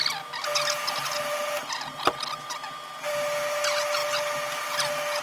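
Hose-fed steam iron pressing a wool trouser seam: short hissing puffs of steam and the iron sliding over the cloth, with an on-and-off steady hum and one sharp click about two seconds in.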